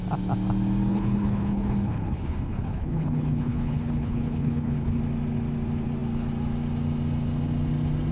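Motorcycle engine running on the move; its note shifts about one and a half to two and a half seconds in, then holds steady.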